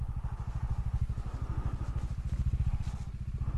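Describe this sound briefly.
Motorcycle engine running steadily, with an even, rapid beat of firing pulses.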